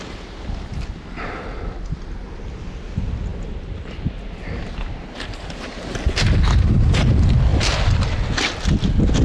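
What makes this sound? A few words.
footsteps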